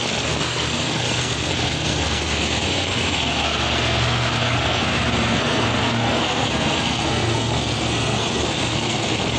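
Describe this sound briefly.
Torrential rain pouring onto a flooded street, a loud, steady, dense hiss.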